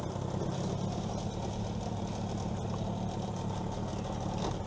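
Outboard motor on an aluminium jon boat running steadily at low speed as the boat creeps along the bank.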